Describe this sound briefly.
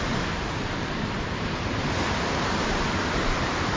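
Surf washing in over a sand beach: a steady rush of breaking waves and foam running up the shore, swelling and easing as the waves come in.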